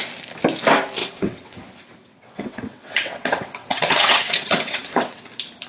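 Clear cellophane shrink wrap crinkling and crackling as it is torn off a box of trading cards, in irregular bursts with a short pause midway and a denser stretch of crinkling near the end.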